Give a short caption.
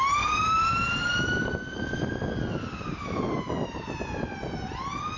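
A police car siren on a slow wail.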